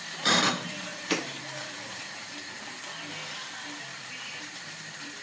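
A frying pan set down onto the gas hob's grate with a sharp clank about half a second in and a lighter knock shortly after, then the faint steady sizzle of a pancake frying.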